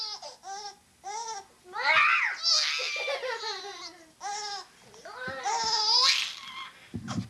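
Baby laughing: a string of short rising-and-falling giggles, breaking into louder, high-pitched squealing laughs about two seconds in and again near six seconds.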